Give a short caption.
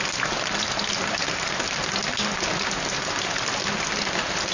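Steady rain: an even hiss with frequent small drop ticks, a few of them louder than the rest.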